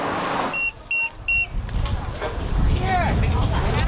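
A restaurant queue pager beeping three times in quick succession, short high beeps signalling that the table is ready. Crowd chatter and a low street rumble follow.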